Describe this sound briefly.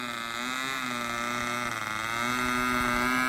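Radio-control model airplane engine running on the ground.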